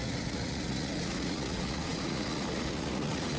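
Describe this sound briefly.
Sharmax S500 motorized ski-tow engine running steadily under load as it hauls a loaded sled across snow and ice.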